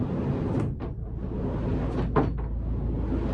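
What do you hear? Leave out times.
Twin 6mm solar cables being fed down through a roof mushroom vent, scraping and rubbing as they slide, with several sharp knocks.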